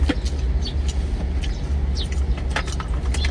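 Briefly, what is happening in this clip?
Light clicks and metallic taps of a stainless steel thermal lunch jar being handled and its lid turned, over a steady low hum in the truck cab.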